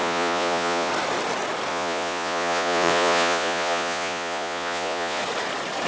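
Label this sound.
waves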